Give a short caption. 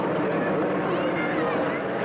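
A propeller plane's engine drones steadily as the aircraft passes overhead, with voices faintly mixed in.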